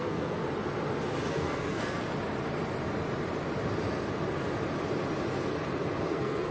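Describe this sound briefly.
Steady engine and road noise of a car driving slowly, heard from inside the cabin.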